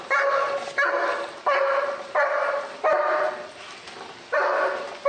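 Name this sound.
dog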